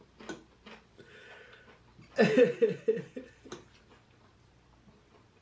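A man crying, with a short run of broken, catching sobs about two and a half seconds in, and a few soft clicks around it.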